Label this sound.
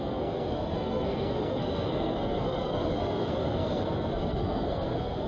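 ocean waves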